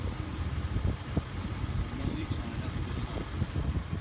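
Dodge Ram's 5.7-litre Hemi V8 idling steadily, heard up close in the open engine bay.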